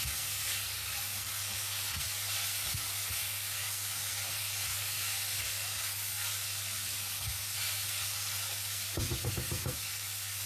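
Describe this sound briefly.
Sliced cabbage, capsicum and carrot sizzling in hot oil in a non-stick pan while being stirred with a wooden spatula. The spatula knocks against the pan now and then.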